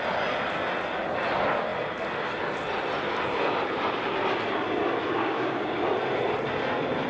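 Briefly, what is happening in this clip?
Jet noise from a Kawasaki T-4 trainer's twin turbofan engines during an aerobatic pass.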